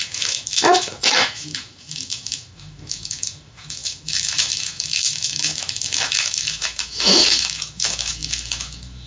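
Plastic packaging crinkling and crackling as it is handled and cut open with scissors, in short irregular rustles, with one louder crackle about a second in.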